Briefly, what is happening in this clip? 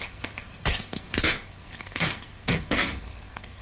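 A run of about eight sharp cracks and crunches at uneven intervals.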